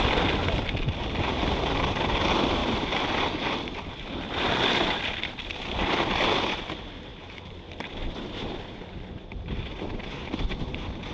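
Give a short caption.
Wind buffeting an action camera's microphone and skis scraping over hard-packed snow during a fast downhill ski run, rising and falling in long swells with the turns.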